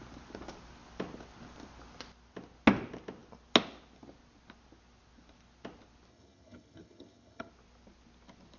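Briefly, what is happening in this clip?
Plastic trim pry tool levering a plastic retaining clip out of the top edge of a C7 Corvette front bumper.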